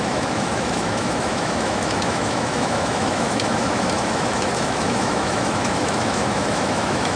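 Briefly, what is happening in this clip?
Steady rain falling, an even rush of water with many small drop ticks running through it, unchanging throughout.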